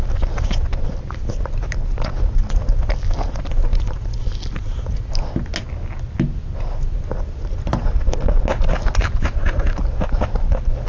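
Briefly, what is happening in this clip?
Close-miked chewing and crunching of crispy chocolate-coated balls (Baskin-Robbins 'Mom is an Alien' chocolate balls) eaten with ice cream.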